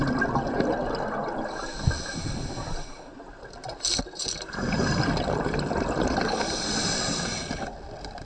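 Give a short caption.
Scuba diver breathing through a regulator underwater: short hissing inhalations alternating with long, bubbling exhalations.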